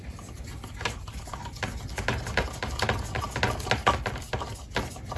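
Small hand screwdriver turning a screw in to mount the latch assembly: a run of irregular scraping clicks as the screw bites and tightens, coming more often from about one and a half seconds in.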